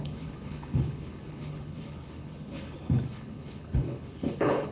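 Wooden rolling pin rolling samosa dough on a wooden tabletop, with dull knocks as the pin comes down on the board: one at the start, one about a second in, and three closer together near the end, the last the loudest, with soft rubbing of the pin between.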